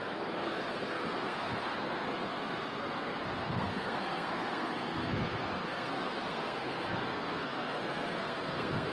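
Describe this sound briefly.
Steady rush of river water close to the microphone, with a few sharp splashes as a netted barbel is handled in the shallows.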